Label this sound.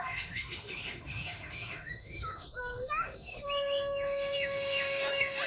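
birds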